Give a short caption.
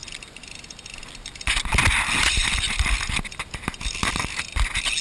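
Fly rod and reel handled close to the microphone while a hooked fish is played.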